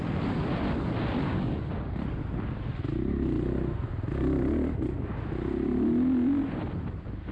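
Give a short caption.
A vehicle's engine at speed lapping a track.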